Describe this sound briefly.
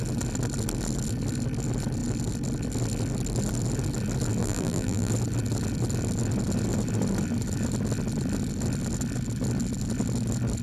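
Steady low rumble of riding in traffic, with a Seddon Atkinson lorry's diesel engine running close behind the bicycle.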